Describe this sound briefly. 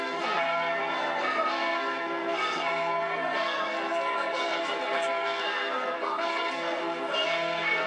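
Church bells ringing a continuous peal, strokes coming quickly one after another and ringing on over each other.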